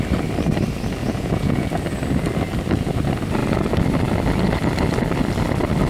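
Twig-and-stick wood fire burning in a small folding metal camp stove, crackling with irregular sharp pops over a steady hiss.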